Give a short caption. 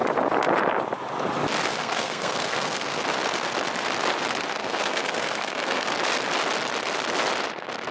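Wind buffeting the microphone of a camera moving along the road with the riders.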